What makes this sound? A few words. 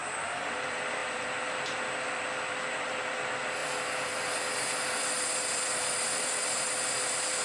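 metal lathe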